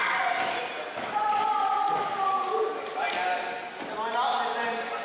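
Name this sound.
whistle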